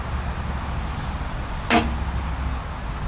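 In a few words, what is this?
bowstring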